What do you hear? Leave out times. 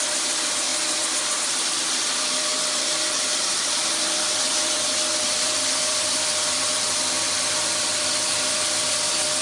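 ROLL WOODY single-disc parquet floor sander coarse-sanding a wooden floor with KG50 ceramic grinding discs. Its motor runs steadily under the hiss of the attached dust-extraction vacuum.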